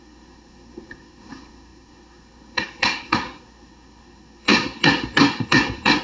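Hammer blows on the metal track of a Ford Explorer power seat: a couple of light taps, three sharp strikes about three seconds in, then a run of seven harder strikes at about three a second near the end.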